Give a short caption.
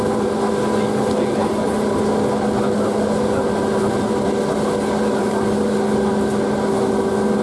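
Tateyama Tunnel Trolleybus (8000-type electric trolleybus) running at speed, heard from inside the passenger cabin: a steady loud drone of motor and tyres with a low hum and a few higher held tones.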